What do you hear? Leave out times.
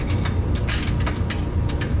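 Scattered metallic clanks and clinks of tools and a steel floor jack being handled, over a steady low hum.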